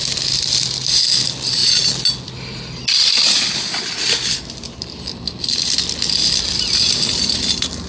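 Small gravel scooped up with a metal scoop and tipped out, pebbles scraping and clinking against each other and the metal in a series of rattling bursts, the loudest about three seconds in.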